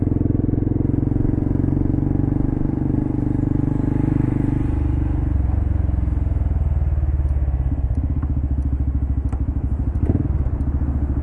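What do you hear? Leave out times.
Honda Cross Cub JA45's 110 cc single-cylinder four-stroke engine running under the rider while riding along.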